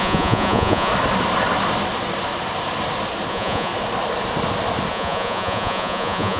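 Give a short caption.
Hurricane wind blowing in strong gusts and buffeting the microphone.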